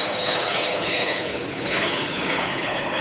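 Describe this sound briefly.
Twin-engine jet airliner at take-off thrust, rolling down the runway and lifting off. The jet roar grows louder as it climbs past.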